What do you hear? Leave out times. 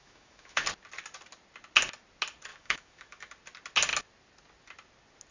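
Typing on a computer keyboard: irregular bursts of quick keystrokes.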